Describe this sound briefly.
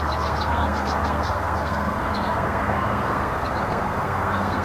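Small birds chirping in quick, scattered calls over a steady background hiss.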